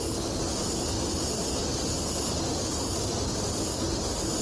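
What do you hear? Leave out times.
Steady chorus of insects.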